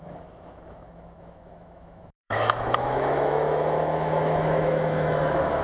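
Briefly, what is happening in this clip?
Off-road SUVs driving through a flooded river in several short takes: engines pulling steadily under load while the wheels throw up splashing water and spray. In the first take a Nissan Patrol's engine and splashing fade as it drives away.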